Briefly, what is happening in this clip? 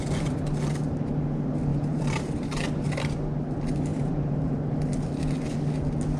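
Handling noise from a small item worked in the hands: short bouts of crisp crinkling and clicking, over a steady low hum.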